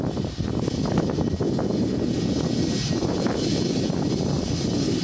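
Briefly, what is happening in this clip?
Deutz-Fahr Agrotron 7250 TTV tractor working under load, pulling a rotary power harrow with a disc harrow through tilled soil: a loud, continuous diesel engine rumble, rough and uneven in level.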